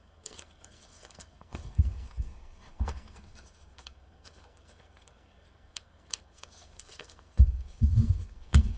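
Trading cards handled with gloved hands: faint clicks and rustles of card stock with a few soft thumps on the table. In the last second a foil trading-card pack is torn open, its wrapper crackling and crinkling.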